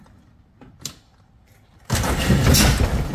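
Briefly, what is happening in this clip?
Sectional garage door with its cables cut rattling and scraping as it is pushed in and swings on its top mount, in two loud spells.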